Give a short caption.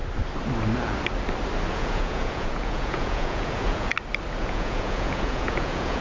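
Steady rushing wind noise on the microphone, heaviest in the low rumble.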